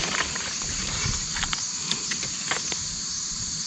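Insects chirring steadily, with a few short, light crackles in leaf litter.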